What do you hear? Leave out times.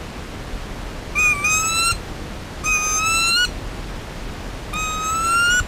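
Wood duck calling.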